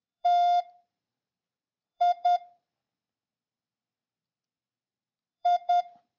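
Morse code practice tone sending single letters with long gaps between them: one dah, then two dits, two dits again, and one last dit, the letters T, I, I and E. The beeps are clean and steady in pitch.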